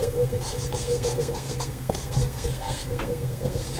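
Dry-erase marker moving across a whiteboard as a word is written: faint rubbing in short, irregular strokes.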